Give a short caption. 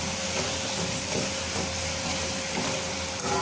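Gram-flour pakoda fritters deep-frying in a pan of hot oil, a steady sizzle.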